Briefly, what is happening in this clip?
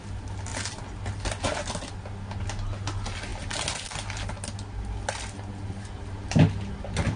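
Electric hand mixer running at speed, its beaters whisking chunks of butter and egg in a stainless steel bowl.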